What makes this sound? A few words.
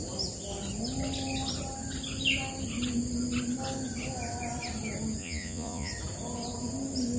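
bird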